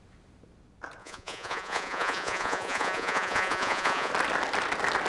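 Audience applause, breaking out about half a second in after a short hush and quickly building to steady clapping from many hands.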